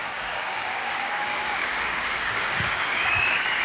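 Concert audience applauding steadily.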